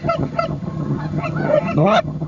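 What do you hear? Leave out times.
Goose calls blown close by, calling to geese overhead.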